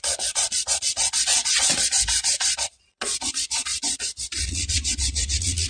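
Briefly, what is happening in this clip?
Fingertips rubbing pastel into paper to blend it.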